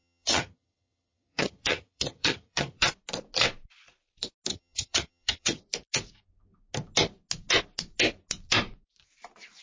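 Small magnetic balls clicking sharply together as a sheet of them is handled, in quick runs of about four clicks a second with short pauses between runs. A soft sliding rustle follows near the end.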